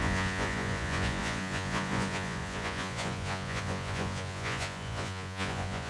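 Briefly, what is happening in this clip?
Sparrows chirping.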